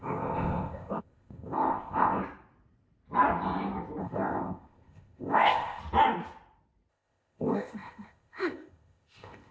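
Miniature dachshunds barking and growling in play, in a string of short bursts with pauses between.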